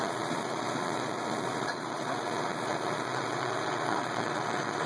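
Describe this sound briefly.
Cross roll pipe straightener running.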